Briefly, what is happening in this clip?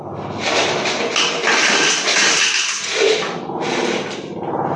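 Pouring from a plastic jar through a funnel into a dishwasher's salt reservoir.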